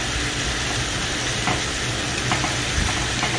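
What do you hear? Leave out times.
Chicken pieces frying in hot oil in a pan: a steady sizzle.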